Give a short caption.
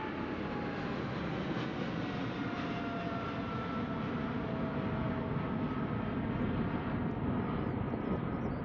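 Boeing 777-300ER's GE90 turbofans at takeoff thrust as the jet rolls, lifts off and climbs away.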